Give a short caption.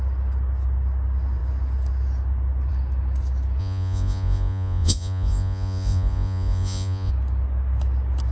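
Metal tools and engine parts being handled.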